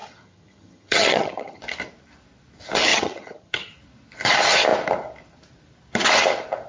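Stone pestle grinding sweet corn kernels and spice paste in a stone mortar (cobek and ulekan): a series of short, rough scraping strokes with pauses between them.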